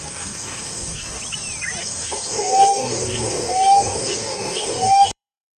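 Birds calling over a steady high-pitched insect drone. About halfway through, a short, arched whistled note comes three times, roughly a second apart, loudest of all, over faint high chirps. The sound cuts off suddenly near the end.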